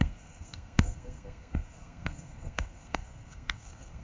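Chalk writing on a chalkboard: a run of short, sharp chalk taps and faint scratches at irregular intervals as words are written.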